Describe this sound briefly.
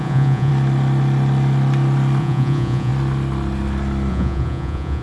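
2019 Mercury 9.9 four-stroke kicker outboard, a small two-cylinder, running under load and pushing the boat at low speed.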